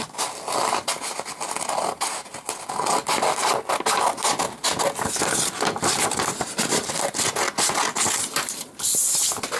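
Scissors cutting through folded sheets of paper, with repeated snips and the paper rustling as it is handled.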